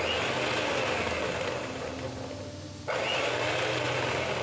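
Electric hand mixer whirring as its beaters churn a bowl of thinned yogurt. The whir cuts in sharply at the start and again about three seconds in, easing off a little after each time.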